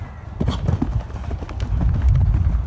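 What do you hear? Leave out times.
Horse cantering over an arena surface.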